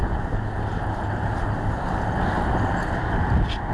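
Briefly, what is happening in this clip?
A motor vehicle running steadily: a low engine hum under loud rushing noise.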